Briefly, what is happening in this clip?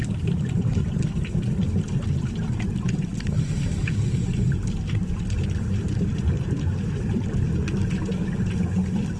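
Steady muffled low rumble of underwater noise picked up through a camera's waterproof housing, with faint water and bubble sounds.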